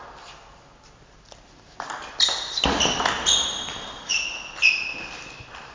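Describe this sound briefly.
Table tennis ball clicking off rubber paddles and the table, each hit a short sharp ping. A few separate bounces come first.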